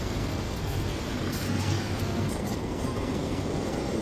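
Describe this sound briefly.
New York City subway trains in an underground station.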